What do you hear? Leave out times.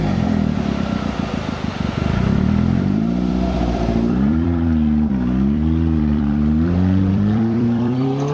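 Off-road trial 4x4 engines revving hard under load as they climb steep muddy slopes, the pitch rising and falling again and again. The engine note changes abruptly a couple of times from one vehicle to the next.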